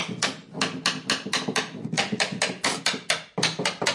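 A small hammer tapping lightly on a wooden picture frame: quick, sharp strikes at about four a second, in short runs with brief pauses.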